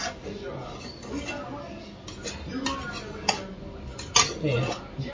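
A utensil scraping and tapping against the inside of a metal bundt pan, in scattered light clicks, as it works around the edge of a baked cake to loosen it from the pan.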